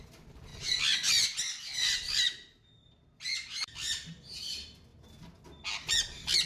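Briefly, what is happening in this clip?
A flock of sun conures calling, with many shrill calls repeating and overlapping.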